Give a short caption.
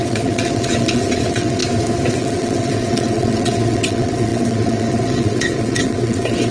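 Spice paste of blended shallots, garlic, chili and shrimp paste sizzling in a hot wok while a metal wok spatula stirs and scrapes it.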